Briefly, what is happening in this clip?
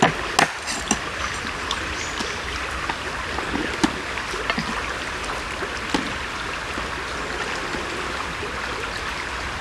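Cleaver chopping through black chicken on a wooden chopping block.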